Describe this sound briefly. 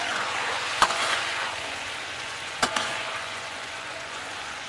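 Soy sauce sizzling and bubbling around a fried fish in a metal wok, with about half a dozen sharp metal clinks as a ladle and skimmer knock and scrape against the wok while the sauce is spooned over the fish.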